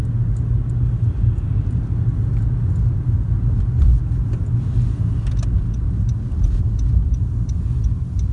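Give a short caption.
Steady low rumble of a car's engine and tyres heard from inside the cabin while driving.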